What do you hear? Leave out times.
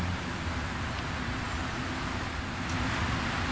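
Steady low city traffic rumble with a faint hum, swelling gradually louder.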